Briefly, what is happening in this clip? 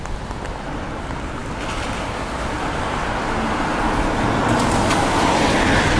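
Street traffic noise with a steady low rumble.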